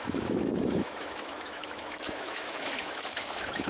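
Water washing and trickling against the hull of a small sailboat under sail, with a louder rush of water for about half a second near the start, then a faint wash with a few light ticks.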